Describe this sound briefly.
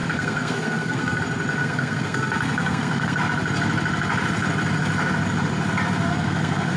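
An engine running steadily with a low hum.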